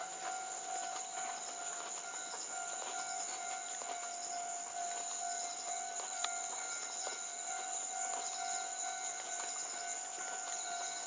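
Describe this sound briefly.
A steady, high-pitched chorus of night insects.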